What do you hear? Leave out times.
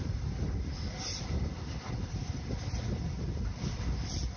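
InterCity 125 (HST) train running at speed over a steel girder bridge, heard through an open window: a steady heavy rumble of wheels on rail, broken by a few brief louder swishes.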